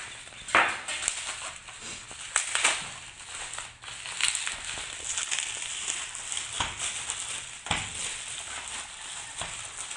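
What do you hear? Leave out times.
Bubble wrap and plastic packaging being pulled apart and unwrapped by hand: irregular crinkling and crackling, with a few sharper snaps now and then.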